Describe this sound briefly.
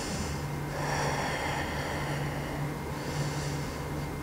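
A woman's faint breathing: soft breaths in and out, several swells with short pauses between them.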